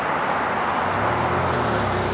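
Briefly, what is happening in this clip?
Vehicles driving by.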